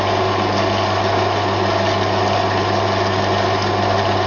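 TV-4 benchtop lathe starting up at once and running steadily, its motor and gear train turning with the feed engaged to the lead screw for cutting a 1.25 mm pitch thread. The low hum stops shortly before the end.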